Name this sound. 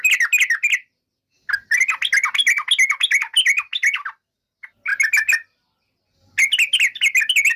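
bulbul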